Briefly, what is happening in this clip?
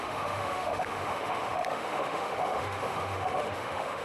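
TER regional multiple-unit train passing.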